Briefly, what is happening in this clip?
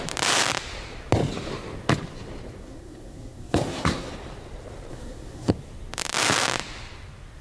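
Fireworks exploding.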